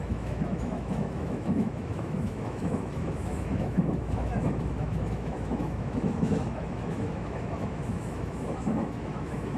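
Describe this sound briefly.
Tobu Tojo Line commuter train running at about 78 km/h, heard from inside the carriage: a steady running rumble with irregular low knocks from the wheels and track.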